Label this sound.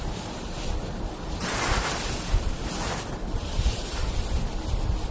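dry leaves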